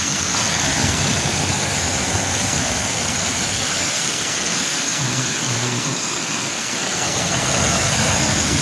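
Sea waves breaking and washing against a rocky shore: a steady rushing noise of surf, a little louder near the end.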